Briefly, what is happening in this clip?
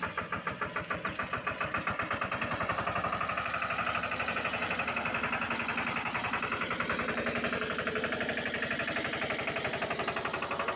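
Single-cylinder diesel engine of a Massey Ferguson 5118 mini tractor running with a rapid, even beat.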